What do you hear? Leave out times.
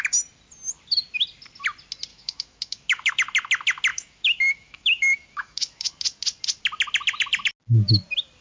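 Small birds chirping, with several quick trills of rapidly repeated high notes.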